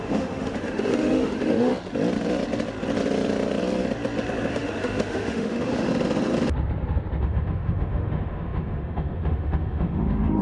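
Dirt bike engine running and revving up and down as the bike is ridden, heard close up through a camera's onboard mic. About two-thirds of the way in the sound changes abruptly to a dull, deep rumble with the treble gone.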